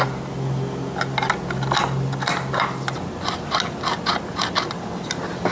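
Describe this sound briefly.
Small steel parts of an antique mortise lockset clicking and clinking against each other and the lock case as they are handled, a dozen or so sharp clicks spread irregularly through.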